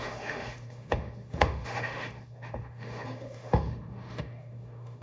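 Wooden spoon stirring a thick, wet bread dough in a bowl: squelching and scraping, with irregular sharp knocks as the spoon strikes the bowl, about six times.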